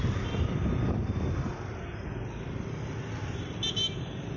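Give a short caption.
Road traffic running steadily.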